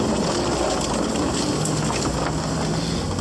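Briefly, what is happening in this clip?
Jeep Wrangler Unlimited Rubicon crawling over a rough trail, heard from inside the cab: a low, steady engine hum with scattered clicks and knocks.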